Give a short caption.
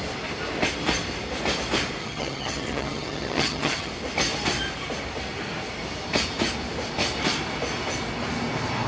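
Container flatcars of a JR Freight train rolling past, the wheels clattering over rail joints in repeated clusters of clicks over a steady rumble.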